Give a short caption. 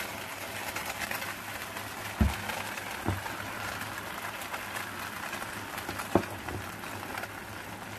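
Cream cheese and egg pancake batter sizzling in hot coconut oil in a frying pan, a steady hiss with fine crackles. Three light knocks break in.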